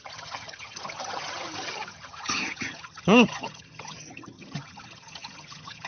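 Shallow seawater splashing and trickling as small children wade, sit and pour water in it. About three seconds in, a short, loud voiced cry rises and falls once.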